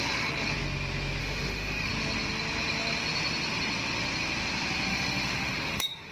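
Scania N230UD Omnidekka double-decker bus under way, heard from inside the passenger saloon: steady diesel engine and road noise with a faint whine that slowly falls in pitch. About five and a half seconds in, the sound suddenly drops quieter and duller.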